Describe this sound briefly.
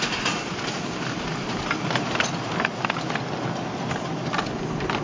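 Miniature live-steam locomotive and its ride-on passenger cars rolling past on the track, a steady rumble broken by many irregular sharp clicks from the wheels on the rails.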